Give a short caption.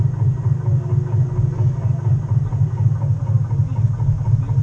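Model boat's drive running with a steady low hum that flutters quickly, heard from on board the hull.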